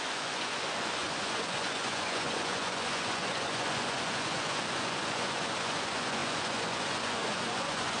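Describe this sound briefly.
Water gushing through the open paddles of a canal lock gate into the lock chamber as the lock fills: a steady rushing that slowly grows louder.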